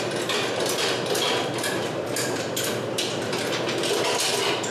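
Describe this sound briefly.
Steel lifting chain and hook of an engine hoist clinking and rattling, with many quick metallic clicks, as the chain is handled and adjusted on the engine.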